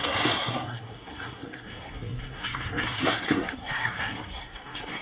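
Shallow water sloshing and splashing irregularly as a cave diver moves through a flooded cave passage.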